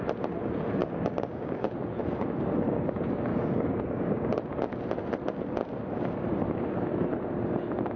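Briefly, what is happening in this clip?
Fireworks going off without pause: a dense, continuous crackle and popping of many firecrackers, with aerial shells bursting overhead.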